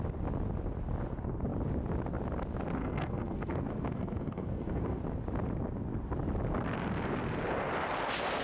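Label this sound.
wind noise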